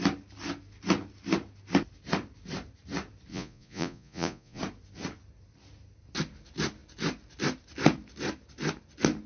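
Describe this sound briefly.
Spatula scraping and stirring in a frying pan as minced meat is mixed into sizzling fried onions.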